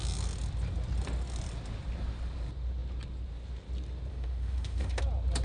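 Sportfishing boat's engine running, a steady low rumble with wind and water hiss over it. A few sharp clicks near the end.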